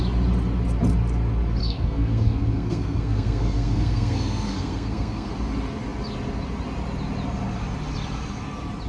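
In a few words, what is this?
vehicle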